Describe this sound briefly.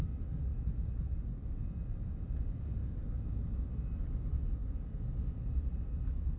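Jet airliner's turbofan engines heard from inside the passenger cabin while the plane rolls on the ground.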